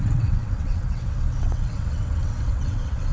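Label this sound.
vehicle engine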